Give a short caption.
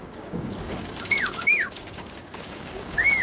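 Domestic pigeons cooing in their coop, with five short high calls that rise and fall in pitch.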